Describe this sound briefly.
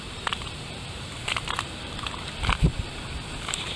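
Footsteps through fallen branches and leaf litter on grass.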